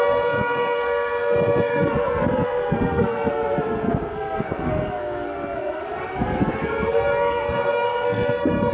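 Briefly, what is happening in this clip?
Air-raid siren sounding the rising-and-falling warning wail.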